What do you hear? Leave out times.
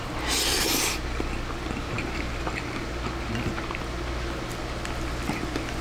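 Eating sounds from a mouthful of egg-on-rice.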